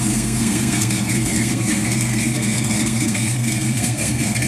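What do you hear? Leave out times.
Plymouth Duster's engine idling steadily through its dual exhaust, a constant low exhaust note with no revving.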